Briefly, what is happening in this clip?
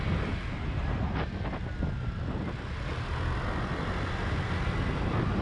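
Motor scooter underway at road speed: steady wind buffeting the microphone over the scooter's engine, with a couple of brief louder whooshes.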